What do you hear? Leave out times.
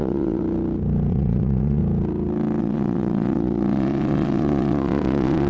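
Triumph Speed Twin 1200's 1200 cc parallel-twin engine running under way. Its note rises and falls several times as the throttle is opened and closed.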